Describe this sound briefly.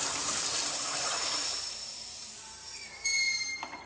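Crane toilet with a chrome flush-valve pipe flushing.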